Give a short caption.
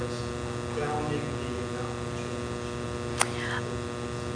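Steady electrical mains hum from the room's sound system.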